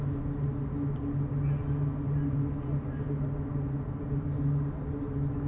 water tank vent 02, Istanbul
vent of an underground tank for the park water fountain
22 February 2010, 14:32